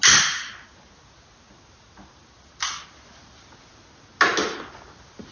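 A candle on an Advent wreath being lit: one sharp, loud strike a moment in that dies away over about half a second. Then come a few quieter knocks and a rustle, about two and a half and four seconds in.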